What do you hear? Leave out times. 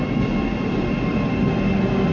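Auckland AM class electric multiple-unit train pulling slowly into an underground station platform: a steady rumble with several held whining tones, growing louder as it approaches.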